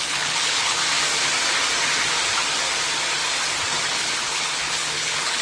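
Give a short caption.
Pieces of seasoned chicken going into very hot oil in a pot and sizzling hard.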